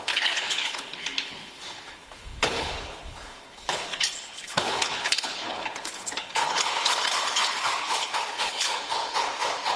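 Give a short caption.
Metal clanking and knocking from a steel pulling chain and clamps being handled on a frame-straightening bench.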